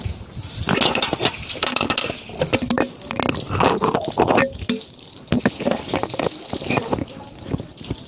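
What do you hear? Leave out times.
Cyclone wind gusting against the microphone.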